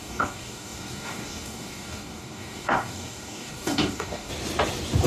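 A few scattered clinks and knocks of kitchen utensils and dishes, spread out irregularly. The loudest comes about three seconds in, with another near the end.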